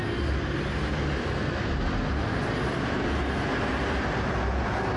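A steady low rumble with a hiss over it and no distinct bangs: the blended noise of a city at night, with the fireworks too distant to stand out.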